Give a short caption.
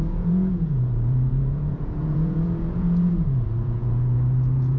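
2022 Hyundai Ioniq plug-in hybrid's 1.6-litre four-cylinder petrol engine under hard acceleration, heard from inside the cabin.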